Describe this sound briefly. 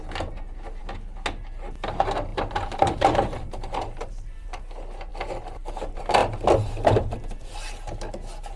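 Clicks and knocks of screws and the frame being handled.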